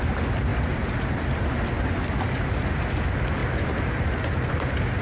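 Steady rushing noise of water and wind below a dam, with a couple of faint clicks.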